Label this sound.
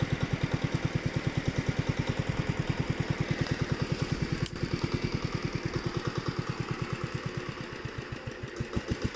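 pump engine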